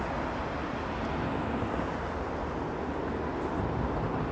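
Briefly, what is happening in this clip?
Steady city street traffic noise with a heavy low rumble.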